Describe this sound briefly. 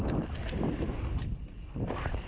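Mountain bike rolling fast down a dirt trail: tyre noise and the bike rattling over the ground, with a few sharp clicks and knocks, under heavy wind buffeting on the microphone.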